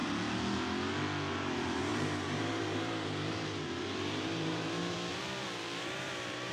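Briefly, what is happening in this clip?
Modified pulling tractor's engine running hard at high revs under load, its pitch wavering slightly.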